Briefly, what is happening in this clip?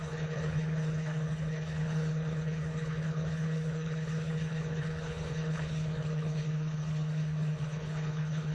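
Flying inflatable boat's pusher engine and propeller running steadily in cruise flight, one constant drone.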